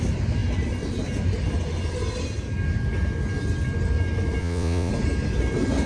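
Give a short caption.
Double-stack intermodal container well cars of a freight train rolling past at speed.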